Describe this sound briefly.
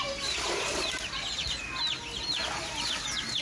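Chickens clucking and peeping.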